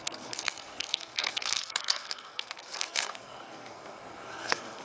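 Foil booster-pack wrapper crinkling and tearing as it is opened and the cards are pulled out: a dense run of sharp crackles over the first three seconds, then a single click near the end.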